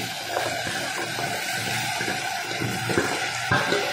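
Onion-tomato masala sizzling quietly in ghee in a pressure cooker as diced bottle gourd is tipped in from a steel bowl, with a single light knock near the end.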